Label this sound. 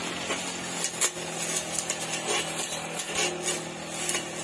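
brush cutter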